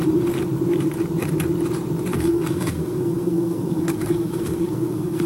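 Irregular light scratching and clicking of an eastern screech owl's talons on the wooden nest box as it climbs in through the entrance hole and settles on the floor, over a steady low hum.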